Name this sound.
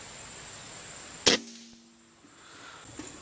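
air rifle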